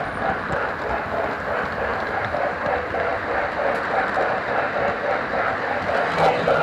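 Model steam locomotive and tender running on model railroad track, heard close up from a car riding directly behind it. A steady running noise with a fast, even pulse.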